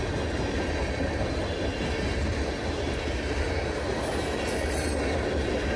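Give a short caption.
Freight train rolling past: a continuous rumble of steel wheels on rail that swells and eases several times, with faint high-pitched wheel squeal over it.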